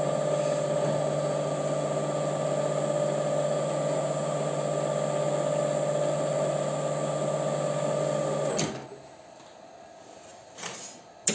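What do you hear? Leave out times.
WM210V bench lathe running steadily, its motor and gear train giving a hum with a fixed whine.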